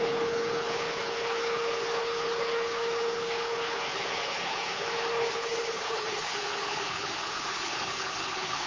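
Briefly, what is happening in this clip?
Electric angle grinder running continuously as its disc grinds the joints of a welded steel tube frame, giving a dense, steady hiss with a motor whine.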